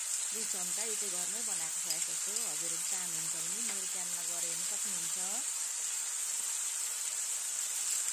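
Chopped onion, capsicum and tomato sizzling in oil in a wok: a steady frying hiss.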